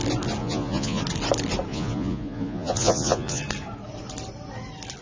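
Adhesive tape being handled and pulled: a quick run of sharp crackles and tearing, loudest in a burst about two and a half seconds in and thinning out near the end.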